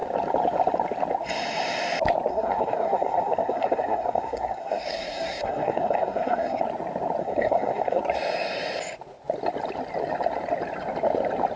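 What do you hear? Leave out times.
Scuba regulator breathing heard underwater.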